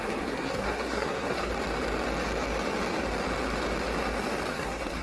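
Fireworks finale going off in quick succession: a continuous, dense crackle and rumble from many crackling-star shells and comets fired together.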